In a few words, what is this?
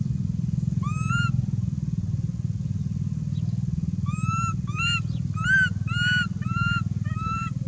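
animal call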